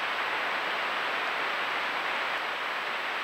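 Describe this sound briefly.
Steady hiss of running creek water picked up by a trail camera's microphone, with a faint high steady tone above it.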